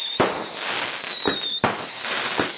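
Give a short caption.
A consumer firework cake firing a steady series of whistling shots.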